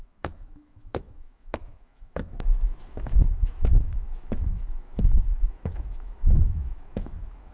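Footsteps of boots on a hard floor: evenly spaced sharp heel strikes, joined by heavier low thuds about two seconds in as the steps grow louder.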